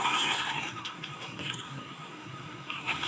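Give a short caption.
Steel ladle stirring in a stainless-steel pan, clinking and scraping against its bottom and sides in irregular strokes.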